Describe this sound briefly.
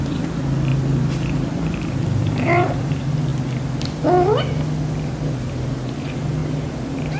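A tiny newborn kitten mewing several times in short, high calls.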